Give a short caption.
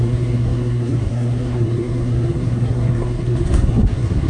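Steady low machine hum in a laundry room.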